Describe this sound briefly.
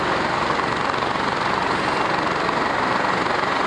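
Cessna 152 light aircraft's engine and propeller running steadily as it taxis, heard as a constant rushing drone that holds the same level throughout.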